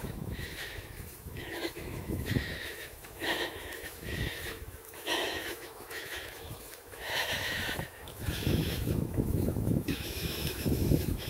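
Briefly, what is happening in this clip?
Heavy, wheezy breathing of a person walking on a dirt road.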